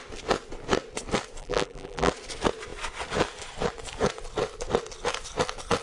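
Close-miked chewing of powdery frozen ice dusted with matcha green tea powder: steady crisp crunching, about four or five crunches a second.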